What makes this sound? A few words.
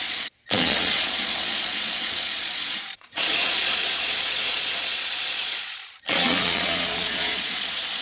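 electric ratchet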